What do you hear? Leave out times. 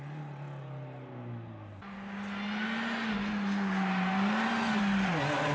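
Hill-climb race cars' engines at full throttle, one car after another, revving hard through the gears.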